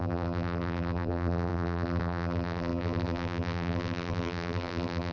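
Suzuki DRZ400E single-cylinder four-stroke engine running steadily under way, buried in heavy wind buffeting on the helmet camera's microphone.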